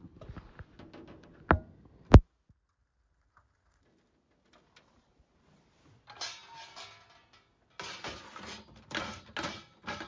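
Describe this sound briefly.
Camper oven and its wire shelf being handled.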